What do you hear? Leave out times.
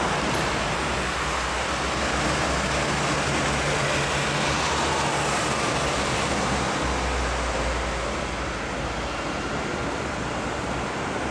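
Steady city road-traffic noise.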